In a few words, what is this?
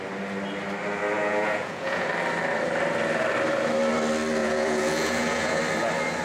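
vehicle engine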